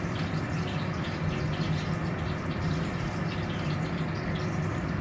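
A steady rushing noise with a low hum, unchanging in level.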